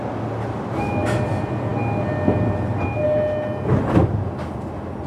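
Door-closing chime of a JR East E233-series electric train sounding three times over the steady hum of the standing car, then the doors sliding shut with a thump near the end of the chime.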